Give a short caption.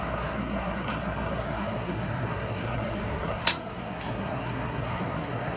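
A steady low mechanical hum throughout.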